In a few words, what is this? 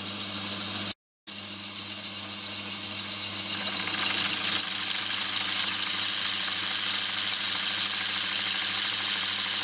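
lathe motor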